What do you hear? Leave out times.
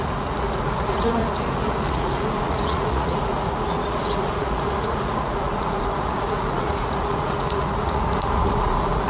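Red mason bees (Osmia rufa) buzzing in a steady hum.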